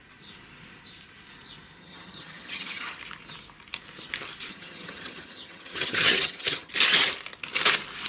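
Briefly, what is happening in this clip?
Sheets of painted paper and tissue paper rustling and crinkling in irregular bursts as they are handled and pressed down onto a glued board.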